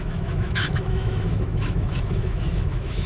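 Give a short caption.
Pots, a lid and utensils knocking and clinking in a boat's galley, with water running and splashing at the sink, over a steady low rumble.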